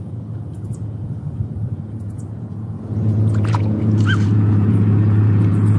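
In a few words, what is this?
engine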